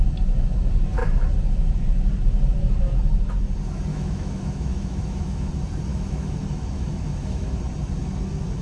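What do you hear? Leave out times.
Steady low rumble of a ferry underway, heard inside its dining room, with a couple of light clicks of chopsticks on the plate.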